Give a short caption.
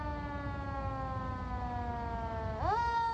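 Siren of a fire department heavy rescue truck.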